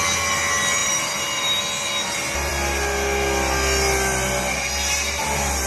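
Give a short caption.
Handheld circular saw, fitted with a dust-extraction hose, running in one long steady cut through the bottom edge of an old solid-wood door, shaving off wood damaged by damp.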